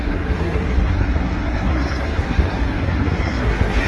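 CP double-stack container train rolling past: the steady, deep rumble of steel wheels on rail as the loaded well cars go by.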